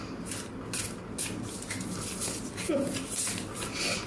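A deck of tarot cards being shuffled and handled, a run of soft, quick swishes. A brief voice sound comes just before three seconds in.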